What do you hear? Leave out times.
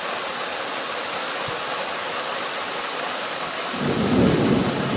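Steady rain hissing.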